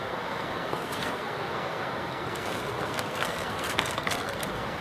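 Steady rush of a mountain stream, with a few faint, sharp clicks scattered through the middle.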